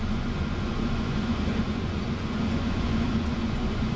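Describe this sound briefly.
Car engine idling steadily, heard from inside the parked car's cabin as a low, even hum.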